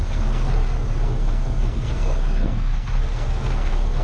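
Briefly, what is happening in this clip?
Steady, low rumble of a 4x4 driving slowly along a muddy, rutted track, its engine and tyres mixed with wind buffeting on the vehicle-mounted microphone.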